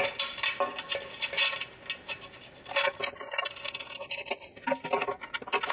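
Irregular light metallic clicks and clinks as a mounting bolt, its spacer and a hex wrench knock against a metal motorcycle skid plate while the long bolt is fitted and started by hand, with a quicker cluster of taps about three seconds in and again near the end.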